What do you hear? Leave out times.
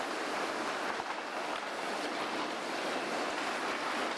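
Small ride cars rolling over a wooden plank track: a steady clattering noise with no pauses.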